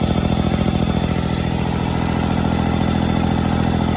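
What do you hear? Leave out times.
Impact driver hammering steadily as it spins the crankshaft of an Evinrude E-TEC 90 outboard powerhead, with the cylinder head off, to check for abnormal cylinder noise. The test points to a worn crankshaft bearing, with cylinder one giving a faint crunching or scratching sound.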